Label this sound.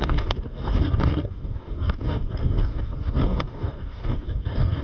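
wind noise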